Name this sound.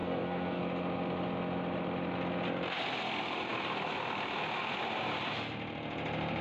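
wood chipper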